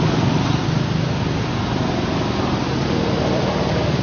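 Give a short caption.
Steady outdoor background noise: a low rumble with hiss above it and a few faint clicks.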